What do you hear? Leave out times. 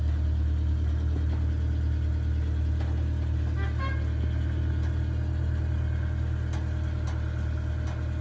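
Toyota Corolla TE72 wagon's engine idling steadily as the car backs slowly down off a trailer, with a few light clicks over it.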